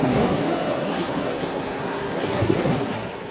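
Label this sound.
ocean surf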